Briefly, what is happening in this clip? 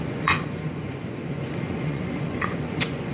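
Eating sounds from pasta being worked with a fork in a bowl: a few short sharp clicks.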